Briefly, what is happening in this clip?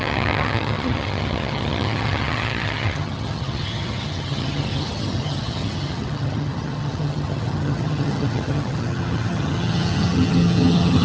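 Saab 340's twin General Electric CT7 turboprops running at low power as the aircraft lines up.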